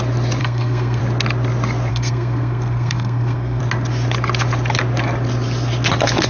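Light scattered clicks and rustles of fingers pushing a cardboard shim under the lip of the plastic knob on a Scotch ATG tape applicator, with a short cluster of clicks near the end, over a steady low hum.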